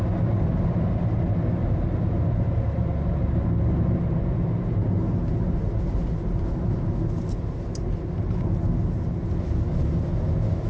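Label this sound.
car interior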